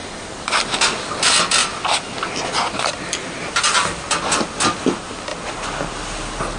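Puppy crunching a hard, bone-shaped dog biscuit: a run of irregular crisp cracks and clicks starting about half a second in and dying away a little past the middle.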